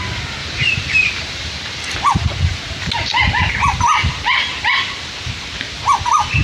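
A dog barking in short repeated barks: a couple about a second in, a quick run of barks from about two and a half to five seconds, and two more near the end.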